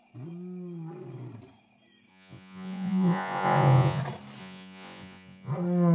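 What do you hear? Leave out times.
A lion roaring.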